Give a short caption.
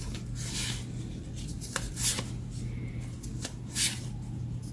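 Magic: The Gathering cards from a freshly opened booster pack being handled and flipped through: about half a dozen faint papery swishes and rustles, over a low steady hum.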